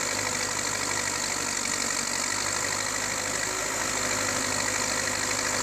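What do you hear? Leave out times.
Diesel engine of heavy construction machinery idling steadily with an even hum.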